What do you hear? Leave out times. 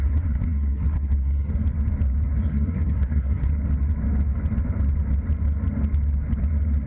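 Wind on the microphone and tyre noise of a bicycle riding along a road: a loud, steady low rumble without a break.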